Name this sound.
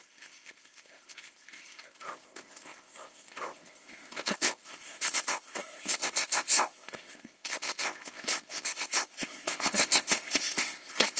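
punches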